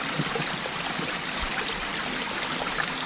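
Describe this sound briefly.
Creek water running steadily, an even rushing flow, with a few faint clicks over it.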